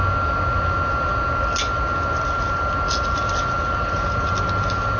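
BioLite CampStove 2's built-in fan running on its low setting: a steady hum and hiss with a thin, steady whine. There is one sharp click about one and a half seconds in and a few faint ticks later, as the small wood fire inside is getting started.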